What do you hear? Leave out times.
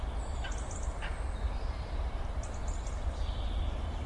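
Outdoor ambience: small birds chirping, with two quick high trills early on and many short chirps later, over a steady low rumble.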